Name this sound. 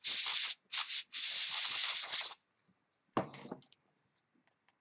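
rubbing on paper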